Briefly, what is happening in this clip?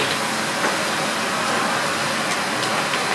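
Pork ribs sizzling on a hot round grill grate, a steady hiss, with a few sharp metallic clicks of steel tongs against the grate and ribs.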